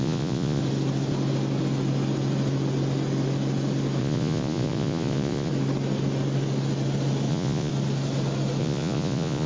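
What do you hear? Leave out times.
Aircraft engine and propeller drone heard from inside the cabin: a steady, unchanging hum with a low tone and a hiss of air noise over it.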